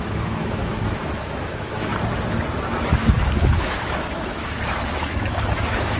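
Floodwater sloshing and swishing around legs as people wade through it, with a few stronger splashes about halfway through. Wind rumbles on the microphone underneath.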